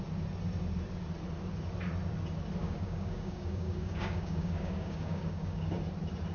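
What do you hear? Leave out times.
KONE passenger elevator.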